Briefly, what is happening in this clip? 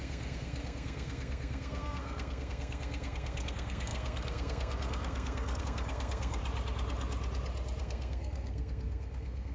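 Old farm tractor's engine running steadily while it tows a pickup truck across sand, a rapid low-pitched firing beat.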